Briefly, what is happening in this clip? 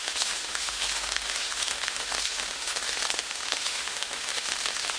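Steady rain falling, with many sharp individual drop hits over an even hiss.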